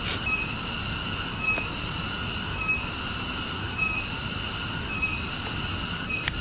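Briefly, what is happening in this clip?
A cicada's unbroken, shrill, electric-sounding call.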